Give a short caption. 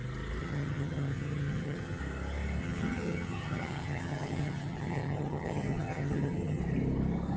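Off-road vehicle's engine running under load and revving up and down with the throttle, heard from inside the open cab.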